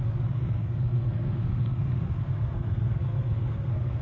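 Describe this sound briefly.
A steady loud low rumble.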